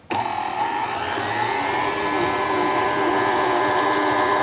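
KitchenAid stand mixer switched on about a third of a second in, its motor whining up in pitch over the next second or two as it comes up to speed, then running steadily as it beats a cream cheese mixture.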